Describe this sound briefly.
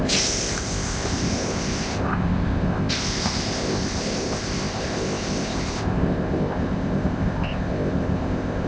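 Steady drone of a paint booth's air-handling fans, over which the hiss of a spray gun's compressed air starts and stops as the trigger is pulled and released in passes.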